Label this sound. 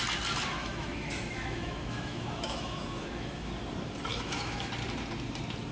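cocktail shaker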